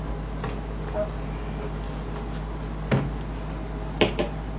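Mechanical keyboard plate-and-PCB assembly being handled and set into its case: a few light plastic clicks and taps, the loudest a knock about two and a half seconds in, then two quick clicks about a second later, over a steady low hum.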